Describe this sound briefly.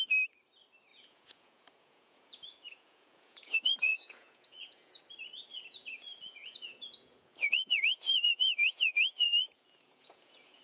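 A songbird singing.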